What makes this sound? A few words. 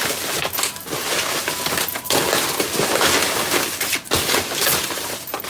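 paper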